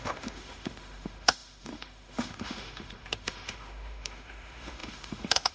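Irregular light clicks, taps and knocks of metal hand tools and engine parts being handled, over a low steady hum.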